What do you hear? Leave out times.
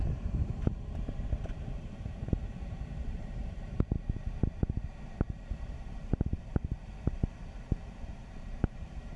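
Steady low rush of air in a glider cockpit in flight, broken by frequent sharp crackles and pops that come from a fault in the recording.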